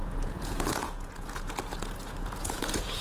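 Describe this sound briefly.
Plastic-wrapped cardboard parcel being handled and opened by hand.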